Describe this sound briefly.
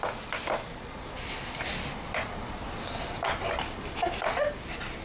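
Wooden peg-puzzle pieces knocking against the wooden puzzle board as a toddler works a piece into its slot: a scatter of light, irregular clicks and taps.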